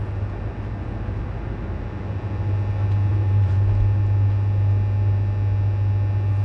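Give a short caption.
Loud, steady low electrical hum of shop refrigerators and strip lighting, with a thin whine of higher tones above it. A few brief clicks and rustles break through it.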